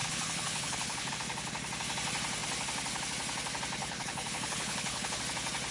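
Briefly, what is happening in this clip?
Homemade bandsaw sawmill running as its blade rips lengthwise through a teak log.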